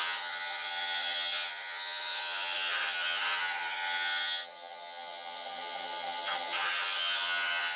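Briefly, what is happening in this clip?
A DeWalt bench grinder's motor runs with a steady hum while the spine of a high-carbon-steel Mora Companion knife is pressed to the stone wheel in five passes, each a harsh hiss of steel being ground away, broken by short pauses where the knife is lifted off. The rounded spine is being ground to a flat, sharp 90-degree edge.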